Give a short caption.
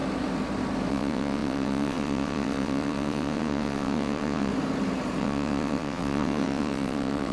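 JCB 3DX backhoe loader's diesel engine running steadily while the backhoe arm digs and lifts buckets of soil.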